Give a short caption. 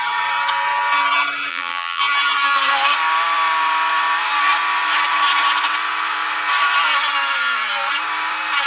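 Small high-speed mini drill whirring steadily as its bit bores component holes through a printed circuit board into a wooden backing block.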